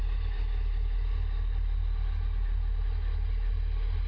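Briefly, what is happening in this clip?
Steady, loud low rumble of a large container ship's diesel engine and its harbour tug's engines as they pass close by at slow harbour speed.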